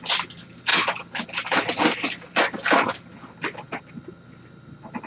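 Hockey card pack wrapper being torn open and crinkled by hand: a run of crackling rustles for about three seconds, then a few faint ticks as the cards are handled.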